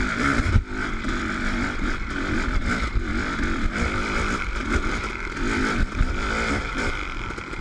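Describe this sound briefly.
Honda CR500's 500 cc two-stroke single-cylinder engine revving up and down as the dirt bike is ridden over hilly trail.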